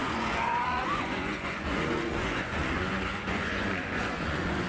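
Motocross dirt bike engines revving and running as the riders race over the track, their pitch rising and falling, with a rising rev about a second in.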